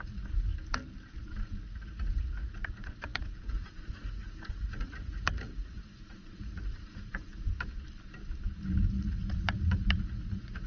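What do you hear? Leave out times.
Steady rain with scattered sharp drops ticking on a nearby surface, over a continuous low rumble.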